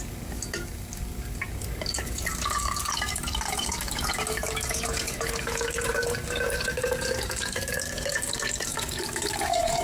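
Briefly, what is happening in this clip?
Liquid poured into a glass graduated cylinder: two short splashy pours, a few light glass clinks.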